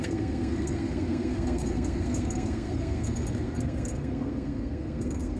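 Light metallic clinks of small bolts and a hand tool being handled at a door fitting, in small scattered clusters, over a steady low rumble.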